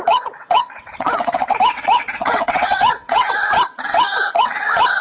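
Calls of a wetland bird: short hooked notes, each with a sharp click, repeated about three times a second, thickening after about a second and a half into a denser run of overlapping calls.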